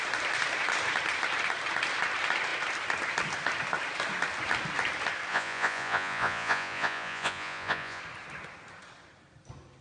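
Audience applauding, with one pair of hands clapping close by at about three claps a second; the applause dies away over the last couple of seconds.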